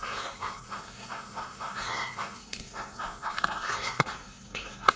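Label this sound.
chicken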